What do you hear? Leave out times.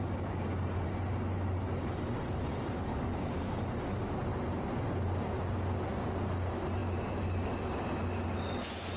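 Train wheels squealing steadily on the rails, several high ringing tones held over a low rumbling run, heard from aboard the moving train.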